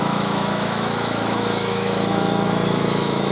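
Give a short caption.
Cub Cadet XT1 lawn tractor's engine running steadily as the tractor drives off under its own power on a test run after a transmission repair.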